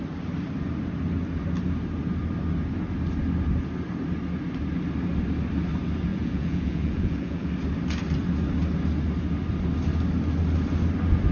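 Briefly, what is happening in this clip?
Maxxi Bimo 102L New combine harvester running as it cuts and threshes rice: a steady diesel engine drone with machinery noise, growing gradually louder as it comes closer.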